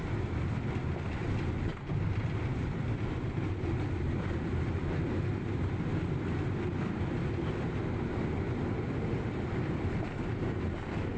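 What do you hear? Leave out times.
Small rail car running along railway tracks inside a tunnel: a steady rumble of wheels on rails.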